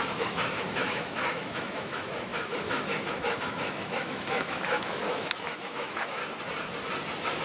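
Bouvier des Flandres dogs panting hard while they play, a steady run of quick rough breaths, with one sharp click about two-thirds of the way through.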